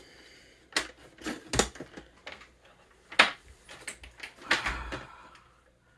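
Plastic instrument cluster and its wiring connector handled on a workbench: a string of sharp clicks and knocks as the connector is pushed in and the cluster is turned over, with a loud knock about one and a half seconds in and another about three and a half seconds in.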